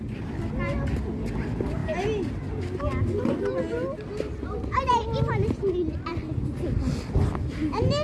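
Young children's voices, high-pitched chatter and squeals at play, with a sharp knock about three seconds in.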